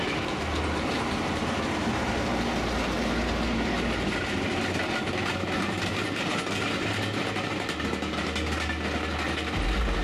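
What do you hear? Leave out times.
Diesel locomotive hauling passenger coaches, its engine running under the rattle and clatter of wheels over the rails.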